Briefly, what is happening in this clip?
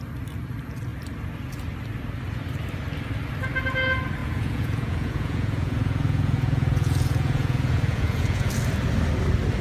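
A motor vehicle passing.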